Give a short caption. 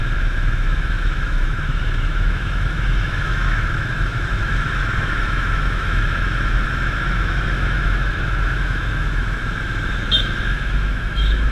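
Scooter riding through city motorbike traffic: the Yamaha Mio Classico's small single-cylinder four-stroke engine runs steadily under road noise, with low wind rumble on the bike-mounted microphone.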